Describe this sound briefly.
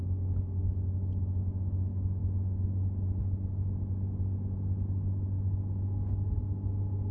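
Jeep Cherokee XJ driving at a steady pace: a low, even engine drone with road and tyre noise, its pitch drifting slightly now and then as the engine speed changes.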